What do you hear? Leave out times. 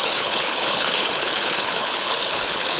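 Handheld gas torch flame hissing steadily as it heats the necks of brass rifle cases for annealing.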